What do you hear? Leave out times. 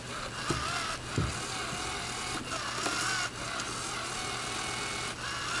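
Small electric motor of a motorized cat wand toy running steadily, its whine wavering in pitch as the feather wand swings, with a few soft thumps as the cat bats at it.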